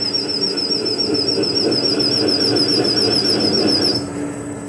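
Metal lathe turning the end of an aluminium workpiece: the cut gives a high whistling squeal that wavers about seven times a second over the spindle's noise. The cut ends just after four seconds in, leaving the lathe's steady hum.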